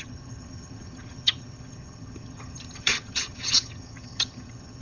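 A man chewing a mouthful of rice and fish close to the microphone: short wet mouth clicks and lip smacks, scattered, with a cluster of them around the middle, over a steady low hum.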